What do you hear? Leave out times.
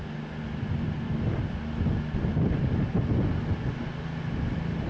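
CrossCountry Class 220 Voyager diesel-electric multiple unit pulling away from a station, its underfloor Cummins diesel engines under power. The engine note steps up in pitch a few times and grows louder as the train approaches.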